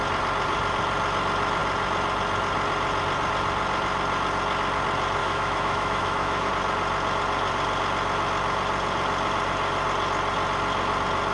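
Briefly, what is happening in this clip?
A heavy diesel engine idling steadily.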